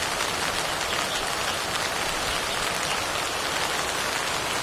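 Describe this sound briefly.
Steady rain falling, an even hiss of drops on surfaces, with a few soft low thumps.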